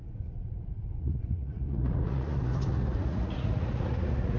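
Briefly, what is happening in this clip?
Street traffic: motor vehicles running close by, a steady low rumble with road noise.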